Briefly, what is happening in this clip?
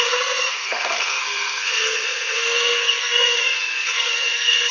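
Electric hand mixer running, its beaters whirring through pancake batter in a glass jug with a steady high whine that wavers slightly in pitch.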